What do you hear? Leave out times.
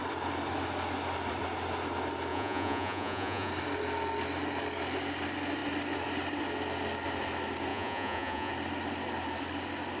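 Massey Ferguson 9500 tractor engine running steadily under load as it drives a 2-metre rotavator through flooded, muddy ground.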